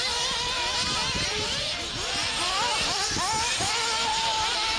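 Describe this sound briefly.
Several radio-controlled off-road buggies racing, their small high-revving engines rising and falling in pitch as the throttles are worked and overlapping one another.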